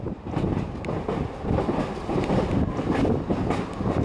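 A moving train's wheels clicking over rail joints, about two clicks a second, over a steady low rumble of the running gear, picked up on board.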